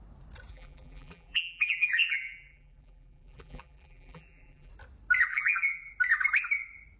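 A bulbul singing three short, rich warbling phrases, each falling slightly in pitch. The first comes about a second in, and the other two come close together near the end. Scattered sharp clicks and a brief thin whistle come between the phrases.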